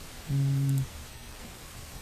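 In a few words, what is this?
mouse click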